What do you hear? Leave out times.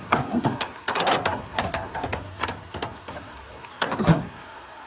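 Steady rain, a continuous hiss with a few sharp ticks of drops.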